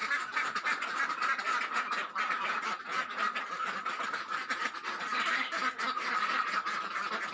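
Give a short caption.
A shed full of caged laying ducks quacking continuously in a dense, overlapping clamour.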